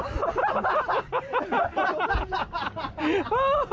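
Men's voices making wordless sounds: short, broken vocal noises, then a longer, wavering drawn-out one near the end.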